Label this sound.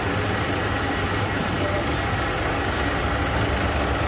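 press machine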